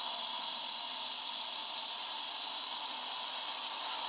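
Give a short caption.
Steady hiss of pressurized air venting through the exit valve of a hyperbaric oxygen chamber as it decompresses, heard from inside the chamber.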